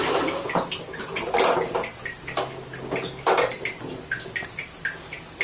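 Bathwater splashing and dripping in short, irregular bursts as small children play with plastic toys in a tiled bathtub.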